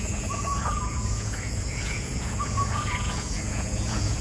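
Dusk forest ambience: insects trilling steadily, with a bird's short call, level in pitch and dropping a little at its end, repeated about every two seconds.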